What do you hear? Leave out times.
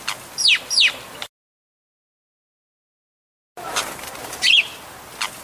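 Small songbird calling.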